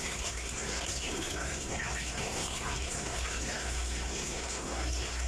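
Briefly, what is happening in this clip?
A lidded pot of beef sinigang simmering on a gas stove burner: a steady watery hiss with small scattered ticks.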